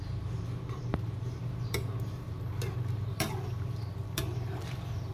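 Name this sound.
ladle in pot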